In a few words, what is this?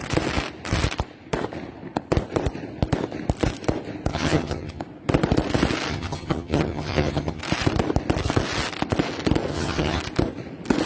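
fireworks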